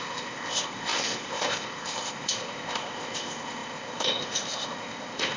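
Crisp Spekulatius biscuits clicking against each other and the baking dish as they are laid by hand into a layer, a handful of light, scattered clicks.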